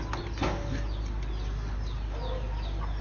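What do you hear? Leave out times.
A bicycle tyre being worked off its rim by hand, with a few sharp clicks and knocks. Behind it, birds chirp and cluck steadily.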